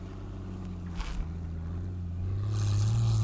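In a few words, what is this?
SUV engine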